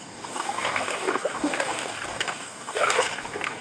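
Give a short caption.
Steady flow of a river with insects chirping in a high, regular rhythm.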